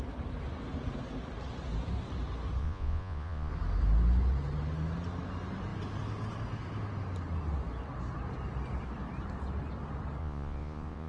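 A motor vehicle driving past, loudest about four seconds in, its engine note rising as it nears, over a low rumble.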